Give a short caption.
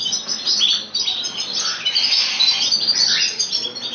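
Several Spanish timbrado and Gloster canaries singing at once. Their rolling trills, long held whistles and quick down-slurred notes overlap without a break.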